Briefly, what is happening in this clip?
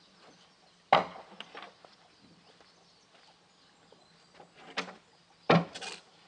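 Machete chopping at green bamboo poles.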